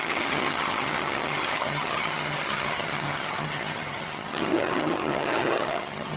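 Model train running on the layout's track, a steady whir of its small electric motor and wheels on the rails, slowly fading as it moves away. A louder noise swells about four and a half seconds in and drops away after six.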